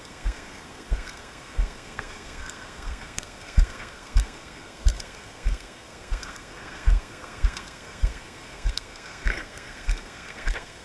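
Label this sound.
footsteps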